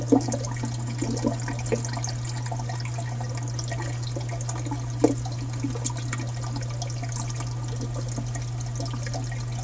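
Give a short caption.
Water gurgling and trickling as an aquarium hang-on-back overflow keeps draining through its U-tube siphons after the return pump has been switched off.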